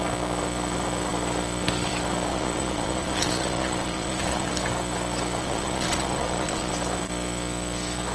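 Steady electrical mains hum from the sound system, with a few faint clicks and rustles scattered through it.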